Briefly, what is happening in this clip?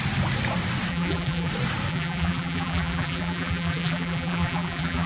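Water bubbling and churning steadily in a tank of carp, over a low steady hum, with faint scattered drip-like ticks.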